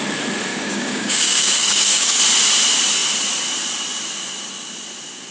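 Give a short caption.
SNCB M6 double-deck coaches rolling past as the train pulls out, a steady rumble growing louder.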